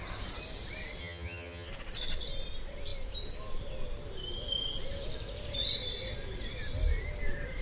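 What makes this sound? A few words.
birds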